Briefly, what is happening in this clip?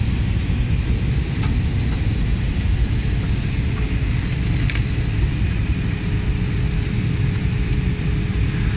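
Jet airliner cabin noise in flight: a steady low rumble of engines and rushing air, with a faint steady hum over it.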